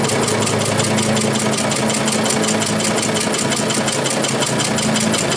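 Antique Essex hot air (Stirling) engine running pretty good: a rapid, even clatter from its crank and pistons, many beats a second, over a steady hum.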